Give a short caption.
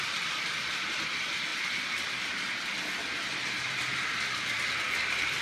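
OO gauge model trains running on the layout.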